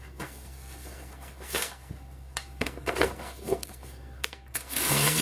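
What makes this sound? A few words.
cardboard box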